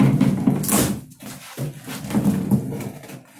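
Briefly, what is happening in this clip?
Heavy wood stove being shoved and jostled on a wheeled dolly over a plywood floor: irregular scraping, rolling and knocking as the load shifts.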